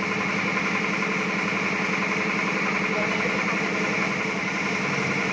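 A motor running steadily at idle, a constant hum with a fast, even throb.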